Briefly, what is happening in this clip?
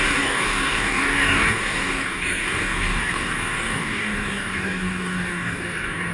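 Snowmobile engine running on the move, its pitch rising and falling with the throttle.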